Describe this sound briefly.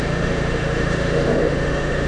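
Motorbike engine running steadily while riding in city traffic.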